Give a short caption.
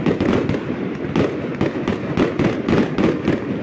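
Aerial fireworks display.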